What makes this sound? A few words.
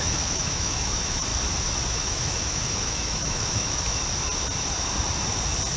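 cricket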